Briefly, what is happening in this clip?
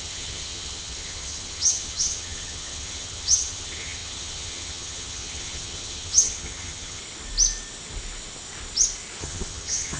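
Forest ambience: a steady high-pitched insect drone.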